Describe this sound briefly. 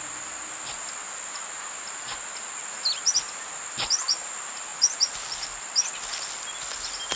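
Forest ambience: a steady high-pitched insect drone over an even hiss.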